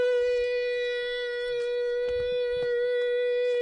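One long, loud horn blast held at a single steady pitch, with a few faint clicks over it.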